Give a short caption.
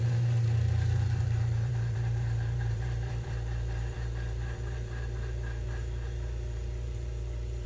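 Electric vacuum pump running with a loud, steady hum, pulling a vacuum on a tank that holds a cup of diesel–kerosene fuel. As the vacuum deepens, air bubbles come out of the fuel. The hum eases slowly in level.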